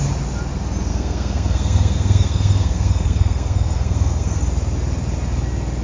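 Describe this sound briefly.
Steady low rumble of city traffic, swelling and easing slightly.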